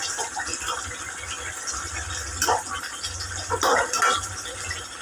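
Spatula clinking and scraping against a cooking pan as chicken is stirred, with a few sharp clinks in the second half.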